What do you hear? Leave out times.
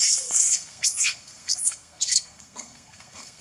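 Macaque screaming.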